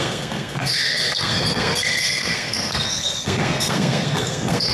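Indoor basketball game: a ball bouncing on a hardwood gym floor and players' sneakers squeaking in short high chirps, all echoing in the hall.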